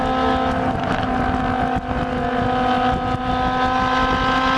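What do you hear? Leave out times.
BMW M6 engine at full throttle on track, its pitch climbing.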